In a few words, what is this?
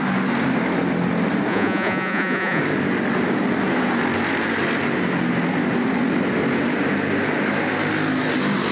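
race car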